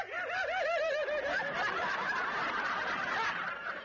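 Live studio audience laughing. A single rhythmic ha-ha-ha stands out at first, then the laughter spreads into a broad wave from the crowd that eases off near the end.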